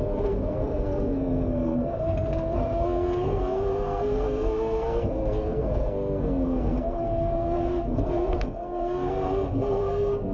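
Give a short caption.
Aston Martin Vantage rally car's engine heard from inside the cockpit, driven hard, its note climbing and falling over and over with throttle and gear changes.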